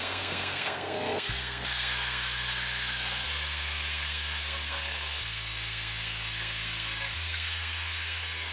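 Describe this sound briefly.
PlasmaCAM CNC plasma torch cutting metal plate: a steady hiss of the arc and cutting air.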